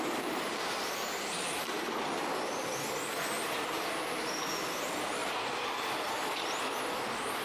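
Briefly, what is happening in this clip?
Electric radio-controlled model racing cars running laps, their motors whining in high gliding pitches that rise and fall with throttle over a steady wash of noise, with a few sharp clicks.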